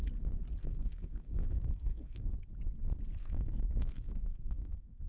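Wind buffeting the microphone: a loud, low rumble that rises and falls without a break.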